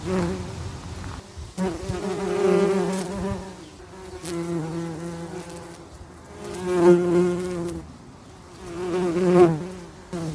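Bees buzzing, the drone swelling and fading about six times as they fly close by, its pitch wavering slightly with each pass.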